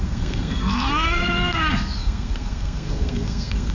Soundscapes > Nature
Cows and sheep , hungry !!!